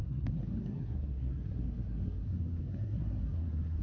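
Motorcycle engines idling close by, a steady low rumble, with one sharp click about half a second in.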